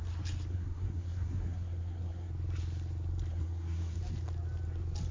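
A small engine running steadily at a low, even pitch. A few brief sharp noises sound over it, the strongest near the end.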